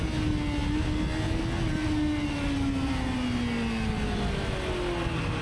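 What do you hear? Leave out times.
Sport motorcycle engine running at low speed in traffic.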